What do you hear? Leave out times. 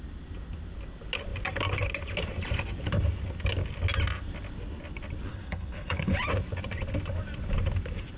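Formula 2000 race car's engine running.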